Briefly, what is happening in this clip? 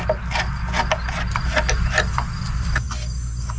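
Hand tools clicking and scraping on the Marvel-Schebler carburetor's fittings as it is taken loose from the engine.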